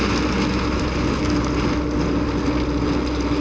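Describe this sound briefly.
Hyundai 140LC-series crawler excavator's diesel engine running steadily with a constant whine, while the bucket digs and rattles through crushed stone.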